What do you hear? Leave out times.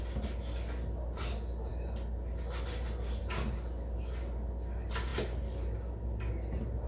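Knife slicing on a cutting board: irregular taps and knocks of the blade on the board, some in quick runs, over a steady low hum.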